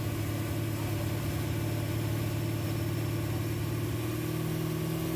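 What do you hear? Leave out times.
A 1968 Chevelle SS's V8 runs on a chassis dynamometer. Its revs climb slowly.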